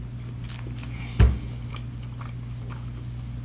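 A person chewing a mouthful of fried rice, with faint small mouth clicks over a steady low hum. One sharp thump sounds about a second in.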